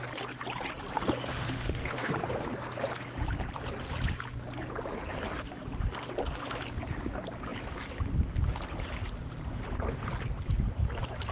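Double-bladed kayak paddles dipping into calm sea water in irregular strokes, with splashes and drips from the blades, and wind buffeting the microphone.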